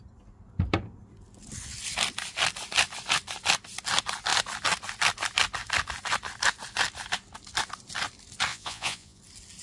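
A soft thump about half a second in, then a hand-turned spice grinder being twisted over the plate, a rapid run of crunchy grinding clicks, about four or five a second, that stops near the end.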